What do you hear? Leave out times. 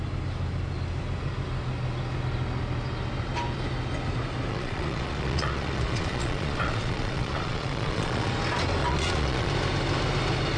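Fendt tractor's diesel engine running steadily as it pushes chopped alfalfa up a silage pile with a front pusher blade.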